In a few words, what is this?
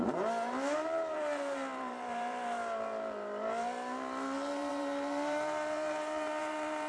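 motorcycle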